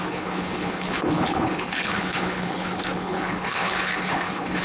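Silicone spatula scraping and pushing egg yolks through a small plastic mesh sieve: short, irregular rubbing strokes starting about a second in, with a few light knocks, over a steady low hum.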